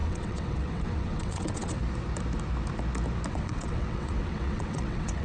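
Typing on the HP Envy m6 x360 laptop's keyboard: short, light key clicks in an irregular run, several a second.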